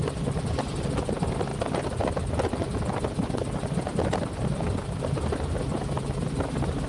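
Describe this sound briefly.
Helicopter engine and rotor noise as heard from on board: a loud, steady, dense drone.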